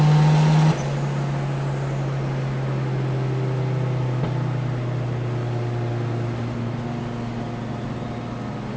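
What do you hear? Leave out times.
Engine of a turbocharged Nissan Sentra GA16DE four-cylinder, heard from inside the cabin while driving.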